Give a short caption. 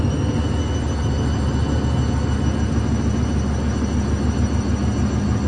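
Whirlpool front-loading washing machine ramping up into a spin.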